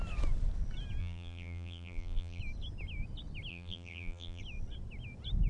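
Wind rumbling on the microphone, louder near the end, with a run of short high chirping calls, about three a second, from an animal that cannot be identified.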